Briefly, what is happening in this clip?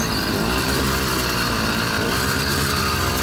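A small engine running steadily.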